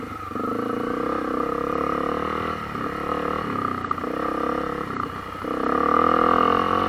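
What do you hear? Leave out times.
Honda CRF250L dual-sport motorcycle's single-cylinder four-stroke engine running at low speed, the revs rising and falling over rough rock.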